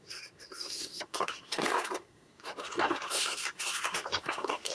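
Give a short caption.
Pages of a stapled paper instruction booklet being flipped and handled: a run of irregular rustles and crinkles.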